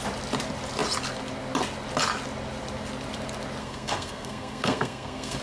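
Light clicks and taps as a spoon and plastic-gloved hands handle tuna filling while gimbap is assembled, about five scattered ticks with the sharpest a little past four and a half seconds in. A steady low hum runs underneath.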